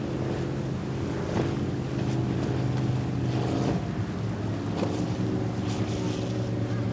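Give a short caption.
Speedboat engines running hard as the boats cross rough inlet waves, with the rushing splash of hull and spray.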